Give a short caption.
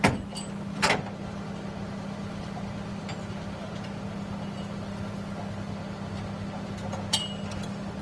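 Heavy vehicle engine idling steadily.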